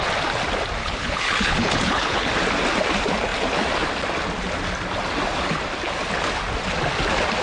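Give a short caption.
Sea water washing and lapping against shoreline rocks, a steady rushing with small surges now and then.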